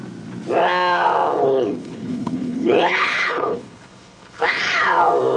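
Three long, wailing animal-like calls, each rising and then falling in pitch, with the falling tail of another at the very start. A low steady hum runs underneath.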